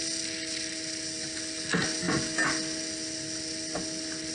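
A few quick handling sounds of a book's lift-the-flap page as the flap is opened: a sharp rustle-snap about two seconds in, then two softer ones just after. They sit over a steady electrical mains hum.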